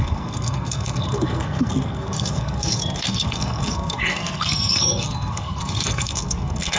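A bunch of keys jangling, with scattered sharp metallic clicks, as a metal security storm door is unlocked and opened, over a low steady hum.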